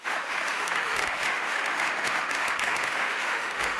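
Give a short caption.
A chamber full of legislators applauding.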